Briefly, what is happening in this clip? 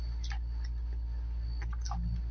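Close-up eating sounds of people eating with their hands.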